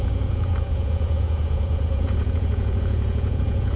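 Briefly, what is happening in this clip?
Side-by-side UTV engine running with a steady low drone as it crawls along a rocky creek-bed trail.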